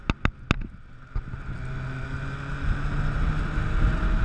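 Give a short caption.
Honda CBR600F inline-four motorcycle engine under way, its pitch climbing again and again as it accelerates through the gears, with brief drops at the gear changes. Many short clicks and crackles run over the engine sound.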